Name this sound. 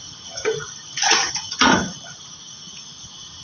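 pouring water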